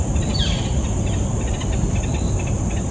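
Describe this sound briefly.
Steady high-pitched drone of an insect chorus in the trees.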